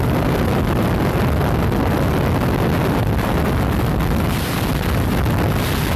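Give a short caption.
Wind rushing over the microphone on a motorcycle at highway speed, mixed with the bike's engine and road noise, loud and steady.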